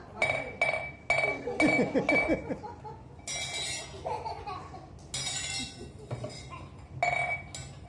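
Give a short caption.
Stainless steel tumbler knocked over and pushed along a tiled floor by a rose-ringed parakeet, clinking and clattering again and again with a ringing metal tone.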